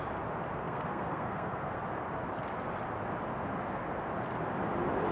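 Jet noise from a McDonnell Douglas MD-83 airliner's rear-mounted Pratt & Whitney JT8D turbofans on landing approach: a steady rumbling rush that grows a little louder near the end.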